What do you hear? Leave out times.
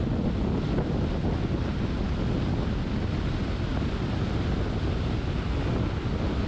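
Steady low rumble and rush of a car driving on wet streets: road, tyre and wind noise, with no engine note or other sound standing out.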